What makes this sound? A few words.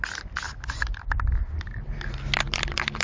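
spray can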